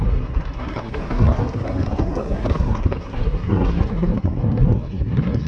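Wind buffeting a GoPro's microphone on a mountain bike riding downhill, with the tyres rolling over gravel and dirt and many small clicks and rattles from the bike.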